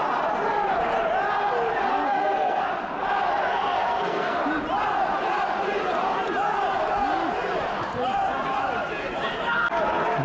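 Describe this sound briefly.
Many voices shouting and calling at once, as rugby spectators and players do during play, with no single speaker standing out.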